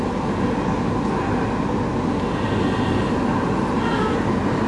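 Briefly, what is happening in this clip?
Interior of a JR East 701 series electric train running between stations: steady rumble of wheels on rail with a constant motor hum.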